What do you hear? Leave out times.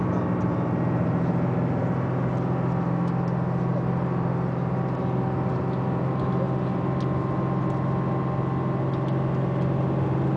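Engine and road noise heard from inside the cabin of a moving road vehicle: a steady hum that holds an even pitch throughout.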